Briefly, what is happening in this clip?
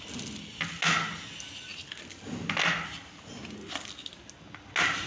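Hard sesame-jaggery pieces being pressed out of a plastic mould tray and set down on a plate.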